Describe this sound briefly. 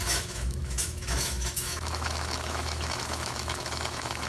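Cooking in a wok of mixed vegetables.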